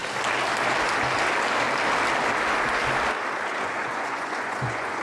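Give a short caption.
Audience applauding.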